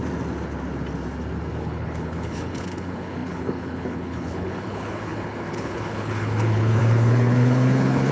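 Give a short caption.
Chevrolet Corvair's air-cooled flat-six engine heard from inside the car while driving.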